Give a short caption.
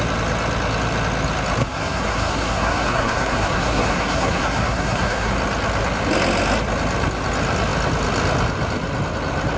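John Deere 4640 tractor's six-cylinder turbocharged diesel running steadily as the tractor is driven slowly.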